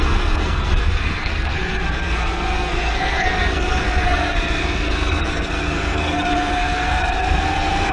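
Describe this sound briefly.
Rental kart's Honda engine heard onboard at racing speed, its pitch slowly rising and falling as the throttle is worked, over a heavy low rumble of wind on the microphone.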